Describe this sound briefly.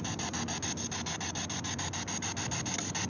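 Radio static from a ghost-hunting spirit box sweeping through stations: a steady hiss broken rapidly and evenly as it jumps channel, with a few sharp clicks and no voices coming through.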